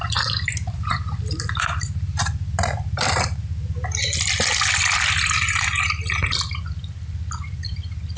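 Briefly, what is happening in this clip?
Hands swishing and rubbing cut giant taro (mann kochu) pieces in water in a plastic basin, with splashes and knocks of the pieces against each other.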